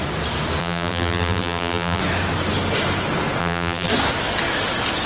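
Street-market background noise: a low engine-like hum that swells between about a half and two and a half seconds in, with a sharp click about three and a half seconds in.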